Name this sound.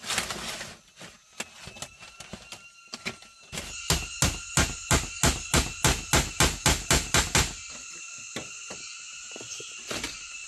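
tool strikes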